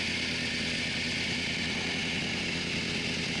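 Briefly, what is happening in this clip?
2004 Yamaha YZF-R6's inline-four engine idling steadily.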